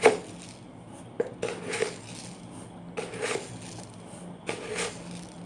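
Spoonfuls of sugar being scooped and tipped into a glass bowl of flour: several short, soft scraping and pouring sounds, with a sharper tap of the spoon near the start.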